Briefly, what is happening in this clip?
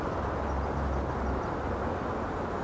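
Steady outdoor ambience: an even rushing hiss.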